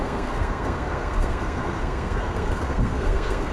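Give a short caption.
JR East 415-series electric train heard from inside its front car while running along the line: a steady low rumble of wheels and running gear with a few steady tones from the motors.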